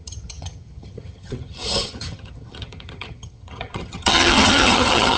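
Cordless drill-driver running a screw into the side panel of a white shelf unit, loud for about a second and a half starting about three and a half seconds in; the screw is driven only partway, just enough to hold the shelf. Before it come light clicks from handling the screws and the drill.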